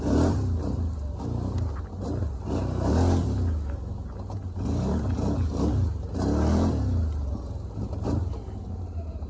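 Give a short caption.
Can-Am 1000 ATV's V-twin engine running under way, its pitch rising and falling with the throttle.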